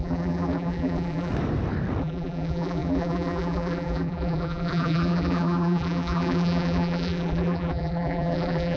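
Kawasaki KX450 dirt bike's single-cylinder four-stroke engine running under throttle, revving up and down as it rides, then dropping to a steadier, lower note near the end.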